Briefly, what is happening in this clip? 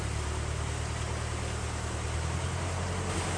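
Narrowboat diesel engine running with a low, even beat.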